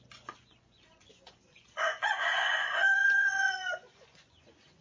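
Rooster crowing once, about two seconds long: a rough opening that turns into a held, clear note which drops off at the end.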